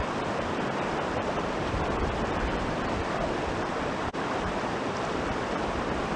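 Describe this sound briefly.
River water running over rocks and through a shallow rapid, a steady rushing hiss.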